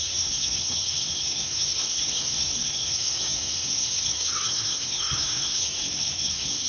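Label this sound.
insects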